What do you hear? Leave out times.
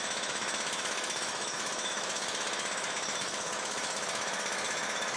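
Electric jackhammer hammering continuously into a concrete floor, breaking up the slab to get at the plumbing pipes beneath.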